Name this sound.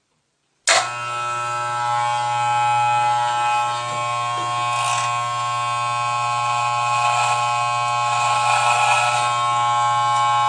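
hair clippers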